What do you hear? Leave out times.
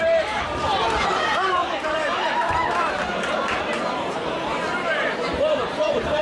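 Ringside crowd of spectators, many voices shouting and chattering over one another, loud and continuous.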